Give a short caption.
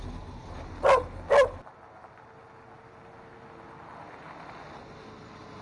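A Mercury Mountaineer's engine running with a low, steady rumble while a dog barks in a string of about seventeen sharp barks in quick, uneven runs, the loudest sound.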